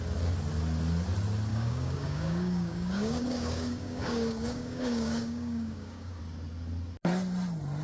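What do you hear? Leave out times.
BMW M57 3.0 straight-six turbodiesel in a Nissan Patrol, running under load through a side-exit exhaust.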